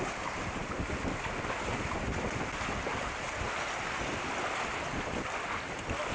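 Strong wind buffeting the microphone, a dense, continuous rumble that swells and dips with the gusts.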